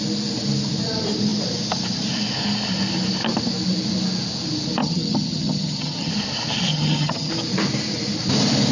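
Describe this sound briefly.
Handheld gas torch burning with a steady hiss.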